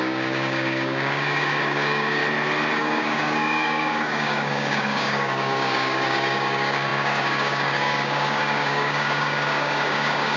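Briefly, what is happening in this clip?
Watercraft engine running at speed over a steady hiss of water and wind. Its pitch dips and rises a few times as the throttle changes.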